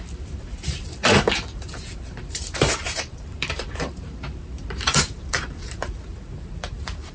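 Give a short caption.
A tarot deck being shuffled by hand.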